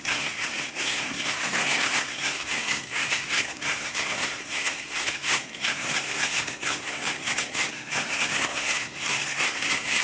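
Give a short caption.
Thin clear plastic sheet crinkling and rustling as hands press and handle it around a block of pounded glutinous rice dough.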